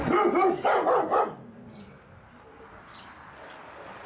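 A dog barking in a quick run of several barks over about a second and a half, then stopping.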